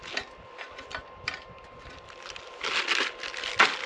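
Plastic zip bag crinkling and rustling as dumplings are picked out of it with chopsticks, with light clicks as they are set into an air fryer basket. A louder bout of crinkling comes about three seconds in, and a sharp click near the end.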